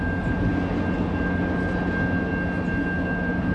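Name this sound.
freight train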